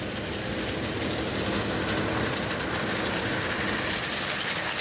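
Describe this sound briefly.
Miniature passenger-hauling live-steam locomotive running close past, with steam hissing and the clatter of its wheels on the track.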